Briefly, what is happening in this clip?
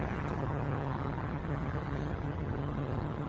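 Steady road traffic noise from passing cars, with wind rumbling on the phone's microphone.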